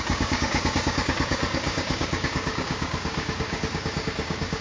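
Honda Recon 250 ATV's air-cooled single-cylinder four-stroke engine idling, a steady fast putter of even exhaust pulses that slowly grows quieter.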